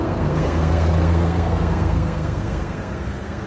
Μιχαήλ Καραολή, Ξάνθη, Ελλάδα - Mpaltatzi Square/ Πλατεία Μπαλτατζή 09:45
Mild traffic, people passing by, talking.